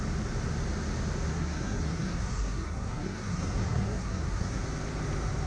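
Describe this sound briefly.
Single-engine propeller aircraft's engine and propeller running steadily with airflow noise, heard from inside the cockpit, on final approach through touchdown.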